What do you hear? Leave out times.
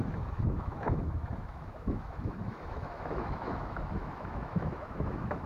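Sea water lapping and slapping against the hull of a small drifting boat, in uneven swells, with wind buffeting the microphone and a few small knocks.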